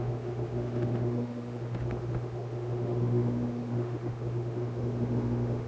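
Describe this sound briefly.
A steady low mechanical hum.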